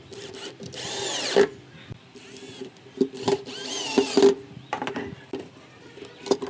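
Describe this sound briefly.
A cordless drill runs in short whirring bursts, its pitch shifting as it bites, while holes are drilled or screws driven through small metal hinges into pine.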